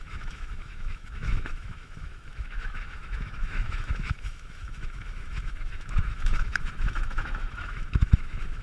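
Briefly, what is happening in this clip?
Mountain bike descending rough singletrack: wind rumbling on the bike-mounted microphone, irregular knocks and rattles from trail bumps, and a steady high buzz.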